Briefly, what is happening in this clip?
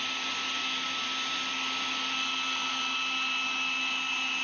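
Hair dryer running steadily: a constant blowing noise with a steady high whine.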